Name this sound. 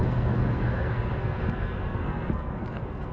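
wind and water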